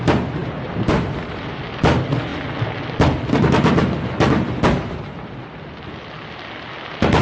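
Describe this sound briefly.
Fireworks display.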